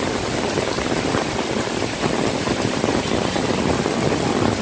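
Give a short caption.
Heavy rain pouring steadily onto a paved road and pavement: a loud, dense hiss.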